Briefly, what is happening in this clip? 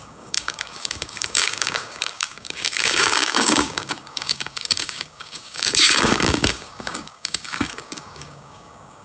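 Foil trading-card pack crinkling in the hands and being torn open by hand.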